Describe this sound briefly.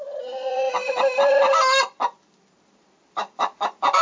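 Hen cackling.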